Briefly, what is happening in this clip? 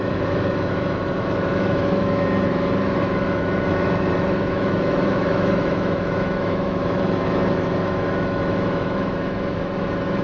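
Schweizer 300 light helicopter running steadily, heard from inside the cockpit: a constant drone of its piston engine and rotor, holding several steady tones with no change in pitch or level.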